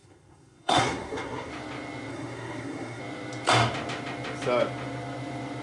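Electric drive of a rebar bending machine starting with a sharp metallic clunk about a second in, then running with a steady hum and a faint high whine; a second sharp clunk comes partway through while it keeps running.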